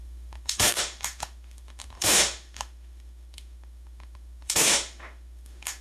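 Daisy Powerline 426 CO2 BB pistol firing three shots, the second about a second and a half after the first and the third about two and a half seconds later. A few fainter clicks come between them.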